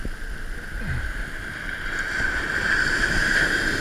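Steady wash of ocean surf on a beach, with wind noise on the microphone.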